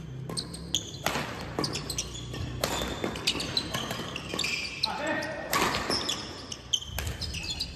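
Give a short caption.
A fast badminton rally: sharp hits of rackets on the shuttlecock in quick succession, with players' footwork on the court and some voices, echoing in a large sports hall.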